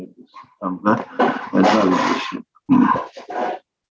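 A man's voice making drawn-out vocal sounds in several short bursts, not clear words.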